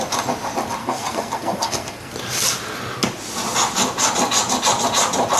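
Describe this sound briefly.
A copper coin scraping the coating off a scratch-off lottery ticket: rapid back-and-forth scratching strokes in long runs.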